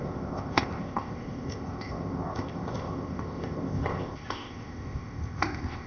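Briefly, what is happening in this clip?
Tennis rally on an outdoor hard court.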